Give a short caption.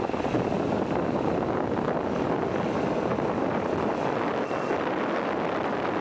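A Honda Rincon ATV's single-cylinder engine running steadily while it is ridden fast, mixed with wind rushing over the handlebar-mounted microphone.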